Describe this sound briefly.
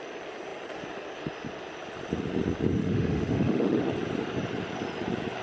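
Carbon Evolve electric skateboard rolling fast over asphalt.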